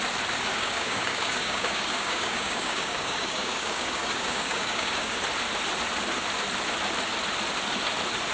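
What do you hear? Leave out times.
Steady hiss of water, the even wash of rain or a running stream.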